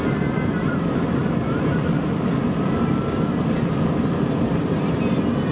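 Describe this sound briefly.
Airbus A320 cabin noise while taxiing: a steady, even rumble of the jet engines at low taxi power and the airframe rolling over the taxiway, heard from inside the cabin.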